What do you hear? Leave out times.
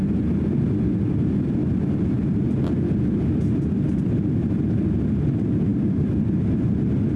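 Steady cabin noise inside a Boeing 767-300 airliner climbing out after takeoff: an even, low roar of the jet engines and rushing air.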